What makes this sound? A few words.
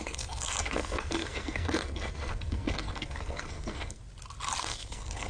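chewing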